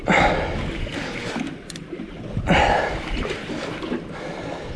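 Wind and water noise at the side of a small boat, broken by two sudden loud swooshes about two and a half seconds apart.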